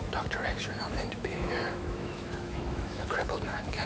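Whispered speech, hushed voices talking back and forth.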